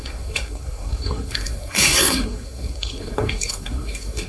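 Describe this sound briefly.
Close-miked eating: a person chewing a mouthful of rice.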